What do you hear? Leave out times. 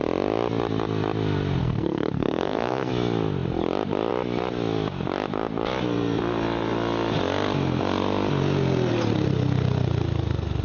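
Sport quad's engine revving up and down over and over as the rider holds wheelies.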